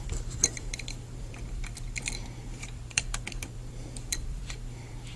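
Scattered light clicks and taps of small plastic toy parts and a metal hand tool being handled, as a pin is worked back into an action figure's shoulder joint. The clicks come irregularly, a dozen or so, the sharpest about half a second in and about three seconds in.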